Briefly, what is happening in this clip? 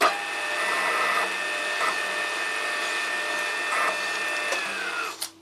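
A milling machine's spindle motor, with a countersink cutter in the chuck, switched on with a sudden start.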